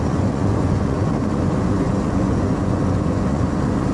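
A vehicle engine running steadily, with a low hum.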